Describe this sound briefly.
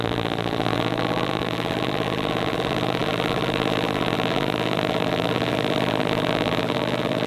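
Ford FW-60 articulated tractor's 903 V8 diesel pulling a plough under load.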